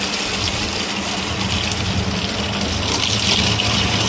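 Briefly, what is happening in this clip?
Water trickling and pouring.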